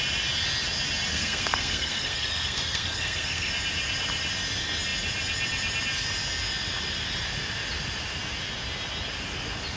桃米溪, 桃米里 Puli Township - Walking along beside the stream
Walking along beside the stream, Cicadas sound, Dogs barking, Brook
Zoom H2n MS+XY